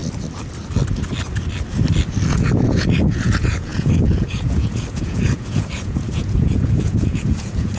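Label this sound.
dog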